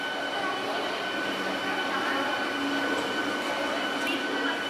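MEMU electric multiple unit running slowly along the platform: the noise of its wheels on the rails, with a steady high whine over it.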